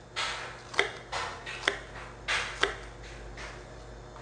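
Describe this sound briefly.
Kitchen knife dicing a yellow onion on a plastic cutting board.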